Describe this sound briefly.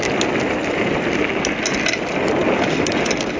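Mountain bike riding over a dirt trail, picked up by a seatpost-mounted camera: steady noise of the knobby rear tyre rolling over dirt and leaves, with constant rattles and clicks from the bike over bumps.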